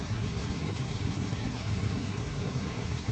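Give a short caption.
Steady low rumble of a kitchen range hood exhaust fan running over a gas stove, unchanging throughout.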